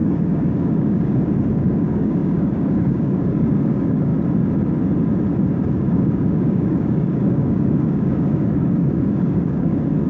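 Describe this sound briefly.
Airbus A321-200 cabin noise during the take-off roll: the jet engines at take-off power, heard from inside the cabin behind the wing as a loud, steady rushing drone with a faint steady whine over it.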